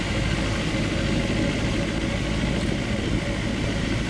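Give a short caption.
Sport motorcycle engine running steadily at low revs while the bike rolls slowly, with road and wind noise.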